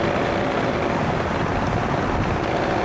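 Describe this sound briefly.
Scratch-built RC tug boat under way: a faint steady motor hum under wind rumbling on the microphone.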